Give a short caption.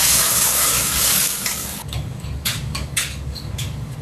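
Ramen kitchen at work.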